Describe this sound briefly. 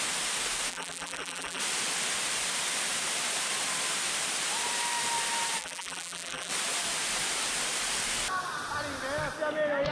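Water rushing down the smooth rock chute of a slide waterfall, heard close up as a loud, steady rush.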